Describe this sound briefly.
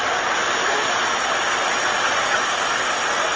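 A steady, even rush of noise with no distinct events.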